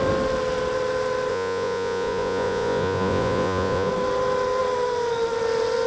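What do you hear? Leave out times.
FPV racing quadcopter's electric motors and propellers whining at a steady, slightly wavering pitch, heard close up from the quad's onboard camera with air rushing past.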